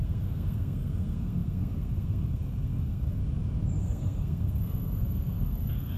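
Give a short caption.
Steady low outdoor rumble with a few faint high chirps.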